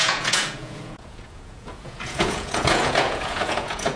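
Steel vise-grip pliers and chain clinking and clattering as they are picked up and handled, in a short burst at the start. A longer stretch of dense handling noise follows from about halfway through.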